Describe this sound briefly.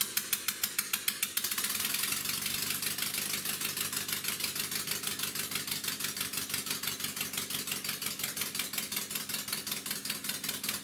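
Homemade motorcycle's small engine catching and running.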